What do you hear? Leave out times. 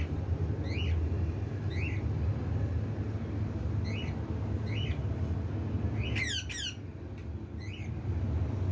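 Cockatiels calling.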